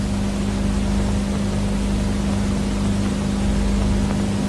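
Steady hiss with a steady low hum and nothing else: the background noise of an old film soundtrack.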